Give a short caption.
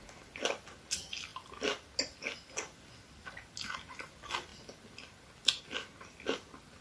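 A person chewing a mouthful of spicy grilled-pork salad with the mouth close to the microphone.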